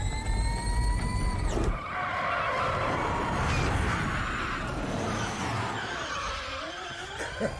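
Electric motors of the Audi S1 Hoonitron whining and slowly rising in pitch for about two seconds. Then the tyres screech as the car spins donuts, a rough squeal that takes on a wavering tone near the end.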